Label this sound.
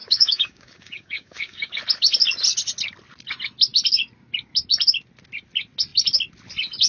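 bird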